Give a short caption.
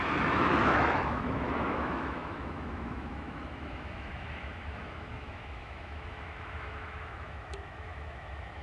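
Jet airliner engines at an airport.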